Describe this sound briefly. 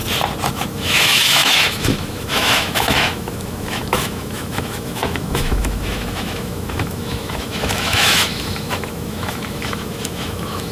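Plastic bottom cover of a laptop being prised off by hand: intermittent scraping and rubbing of plastic on plastic.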